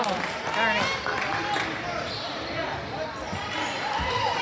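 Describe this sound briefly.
Basketball bouncing on a hardwood gym court during a game, with a crowd of voices echoing in the hall.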